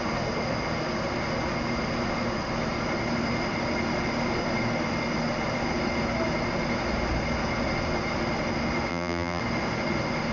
Sound effects > Other mechanisms, engines, machines
Cotton Spinner machine
The deafening sound of a cotton spinning machine dating from the 1880s. Recorded on an Edirol R-09 field recorder in August 2010 at the Manchester Museum of Science and Industry (MOSI).
textile-manufacture, mosi, machine, mills, cotton, victorian, spindle, whine, weaving